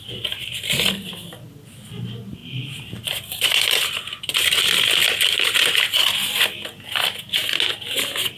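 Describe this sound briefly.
Folded paper origami salt cellars rustling and crinkling as they are handled.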